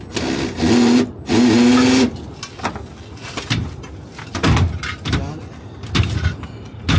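An old outdoor air-conditioner condenser unit being wrestled out: two long harsh scrapes of metal with a steady whine in them, then a series of heavy thumps and bumps as the unit is pushed and tipped.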